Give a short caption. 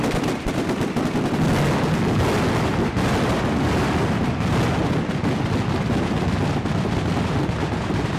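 Daytime firework batteria: long strings of firecrackers going off in a dense, continuous rapid-fire crackle of countless loud bangs, with no gaps.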